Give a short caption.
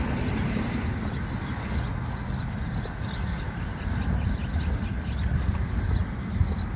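Small birds chirping repeatedly in short high notes over a steady low outdoor rumble.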